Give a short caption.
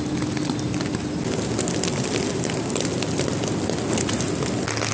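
Spring rain falling: a steady patter of many small drops on wet leaves and ground.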